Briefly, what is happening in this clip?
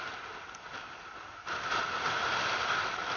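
Rough sea surf breaking and washing over rocks, with wind on the microphone and a few sharp ticks.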